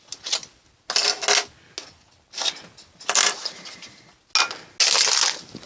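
Clothespins clicking and clattering as they are unclipped from their packaging card and set down on a desk: several sharp separate clicks, and a denser clatter about two-thirds of the way through.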